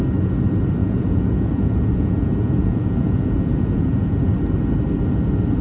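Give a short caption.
Steady low rumble inside the cabin of a Boeing 737-700 on approach, heard from a window seat by the wing: engine and airflow noise with a few faint steady high tones.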